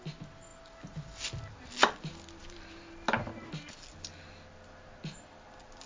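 Onions being peeled by hand with a kitchen knife: crisp snaps and knocks of the blade and dry papery skins, with scraps dropping into a stainless steel bowl. The loudest knock comes about two seconds in, another strong one about a second later, with lighter taps between.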